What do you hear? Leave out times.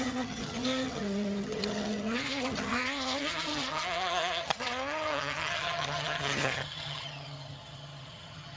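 Off-road rally cars running flat out. First a prototype buggy's engine revs up and down rapidly.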